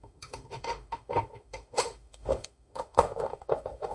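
Screwdriver turning a screw into the metal housing of an LED floodlight: a run of irregular clicks and ticks, several a second, starting about half a second in.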